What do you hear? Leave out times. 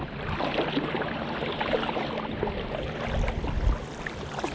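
Wind gusting on the microphone over a steady wash of small waves lapping in shallow water.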